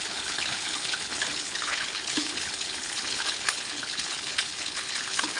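Hot oil sizzling steadily around a whole red tilapia deep-frying in a pot, a dense crackling hiss with a few sharp clicks as the fish is worked with wooden chopsticks to turn it.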